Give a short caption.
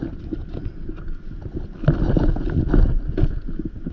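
Roll-top dry bag being handled right against the microphone: its stiff material rubbing and crumpling, with several knocks.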